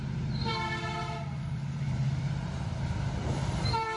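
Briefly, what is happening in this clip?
Air horn of a CN diesel freight locomotive sounding for a grade crossing.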